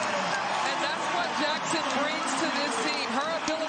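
Large arena crowd cheering and shouting, a dense steady wall of many voices, in reaction to a home-team basket.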